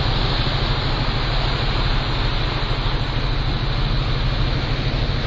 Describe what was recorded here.
Sound of the waves, Small fishing village, In front of the temple, Facing the sea